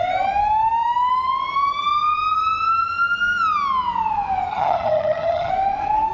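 Red Cross ambulance siren wailing: each cycle glides slowly up in pitch for a few seconds, then drops more quickly. It falls about three and a half seconds in and begins rising again near the end.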